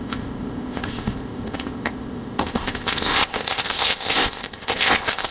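A foil Pokémon booster pack wrapper crinkling and tearing as it is opened, loud and crackly from about two and a half seconds in, after a few light taps.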